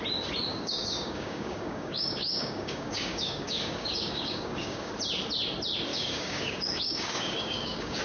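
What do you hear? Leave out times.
Small birds chirping.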